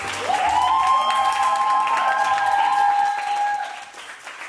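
Small group applauding and clapping, with one person's long cheering whoop that rises about half a second in and is held for about three seconds. The clapping dies down near the end.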